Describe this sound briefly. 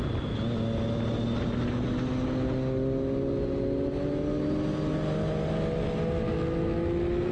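Engine of a vehicle running hard around a race track.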